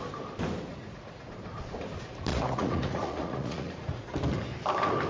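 A bowling shot with a Storm IQ Tour Solid resin-cover ball. There is a loud thud about halfway through as the ball meets the lane, then a clattering crash of pins near the end.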